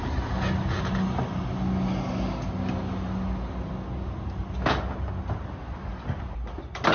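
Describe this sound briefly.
Sharp plastic clicks and knocks of a car's front bumper cover being worked loose from its tabs and clips by hand. A handful of snaps are spread out over a steady low rumble.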